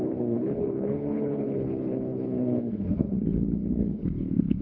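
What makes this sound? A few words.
snowmobile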